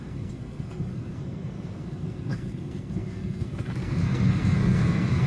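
Steady low hum of a Boeing 737-800 on the ground before departure. About three and a half seconds in it grows louder as a rushing of air joins it.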